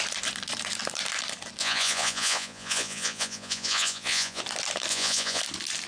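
Foil Pokémon card booster pack crinkling in the hands as it is worked open, with irregular crackles throughout.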